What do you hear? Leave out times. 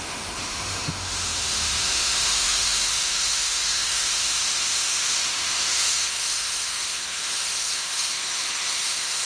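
GWR Castle-class steam locomotive.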